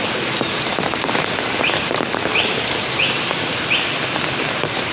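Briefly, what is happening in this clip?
Rain falling through forest foliage: a steady hiss of rain with many irregular sharp drips striking leaves.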